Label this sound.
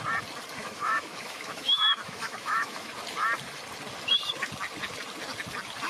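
geese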